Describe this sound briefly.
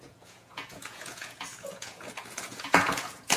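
Crisp biscuit being bitten and chewed.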